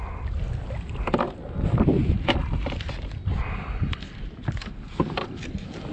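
A hooked triggerfish splashing at the surface and being swung aboard a plastic fishing kayak, with scattered knocks and clicks of handling. It is loudest about two seconds in. Wind buffets the microphone throughout.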